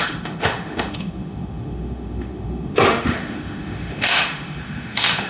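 Metal hand tools clicking and knocking on a motorcycle's rear axle: a socket and breaker bar on the axle nut and a wrench on the other end. A few quick light clicks, then two loud sharp cracks about two and a half and four seconds in, and a short run of clicks near the end.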